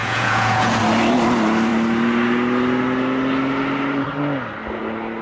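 Ford Fiesta rally car passing close at full throttle, its engine note climbing steadily through a gear. About four and a half seconds in, the pitch drops sharply as it shifts up, then holds steady as the car pulls away.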